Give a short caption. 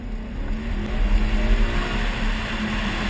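Maserati Quattroporte engine blipped briefly.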